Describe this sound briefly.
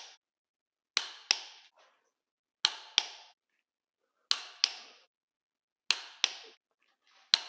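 Click-type torque wrench breaking over as each ARP head bolt on an LS cylinder head reaches 50 foot-pounds.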